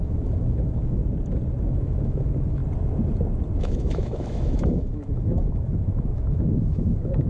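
Strong wind buffeting the microphone of a camera mounted on a bass boat, a loud, dense low rumble that hardly lets up.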